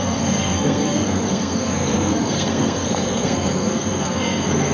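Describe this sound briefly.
Steady background noise: a low hum with a constant high, thin tone above it and a few faint ticks.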